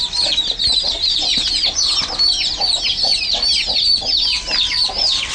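A brood of chicks peeping without pause, many short, high, falling cheeps a second, with a hen clucking low beneath them.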